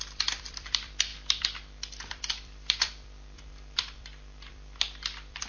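Typing on a computer keyboard: faint keystrokes tapped in short, irregular runs while a line of code is entered.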